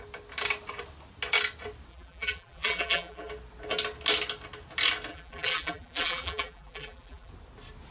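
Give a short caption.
Socket ratchet clicking as bolts on a motorcycle engine guard are run in and nipped up.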